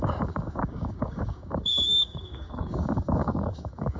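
A single short whistle blast about halfway through: one steady, shrill tone that fades off quickly, over continuous sideline noise.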